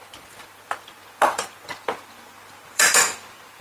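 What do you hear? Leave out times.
Raw chicken pieces being mixed by hand in a stainless steel bowl.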